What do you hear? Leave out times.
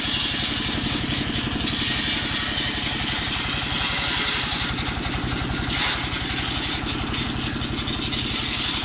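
Large belt-driven circular saw ripping a wooden plank lengthwise.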